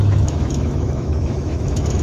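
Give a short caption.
Diesel engine of an Alexander Dennis Enviro200 single-deck bus running with a steady low rumble, heard from inside the saloon, with a few sharp knocks and rattles of the bodywork.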